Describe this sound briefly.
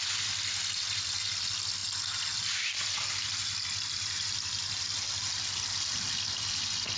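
Steady, fairly faint trickle of water pouring into a small garden pond.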